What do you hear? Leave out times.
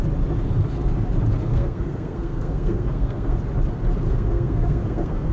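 Honda Life JB5 kei car driving slowly, its engine and tyres heard from inside the cabin as a steady low rumble.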